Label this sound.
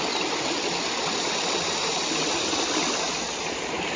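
stream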